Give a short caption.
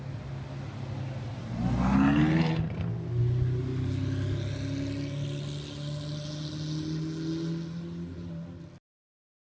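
Sports car engine revving hard and accelerating away.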